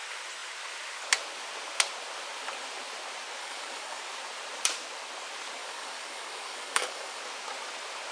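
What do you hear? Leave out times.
Steady hiss of running water.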